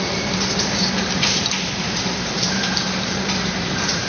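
Water running steadily from a tap into a sink, with some splashing as a wet bag is handled in it.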